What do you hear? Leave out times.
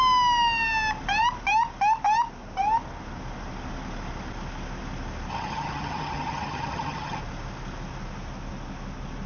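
Police escort car's siren falling in a long wail.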